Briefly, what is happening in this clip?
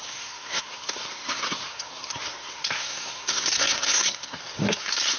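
Handling noises of landing and unhooking a small fish: scattered clicks and knocks.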